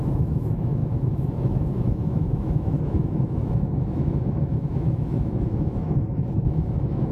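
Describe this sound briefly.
Car driving along the road: a steady, even noise of tyres and engine, low-pitched and unchanging.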